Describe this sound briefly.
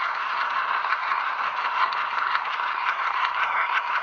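Alco 244 diesel engine sound from a LokSound Select sound decoder, played through the small speaker of a model NSWGR 48 class locomotive as it accelerates.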